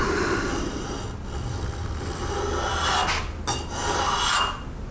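Small block plane shaving a chamfer on the corner of a wooden vise jaw: a few long scraping cutting strokes with short pauses between them.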